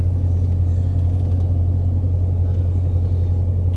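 2015 Dodge Challenger R/T Scat Pack's 6.4-litre HEMI V8 idling, a steady low hum heard from inside the cabin.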